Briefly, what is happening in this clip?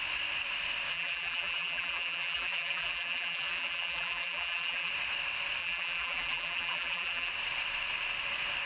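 Steady rush of airflow over a GoPro mounted on the nose of a Vega glider on final approach, with no engine.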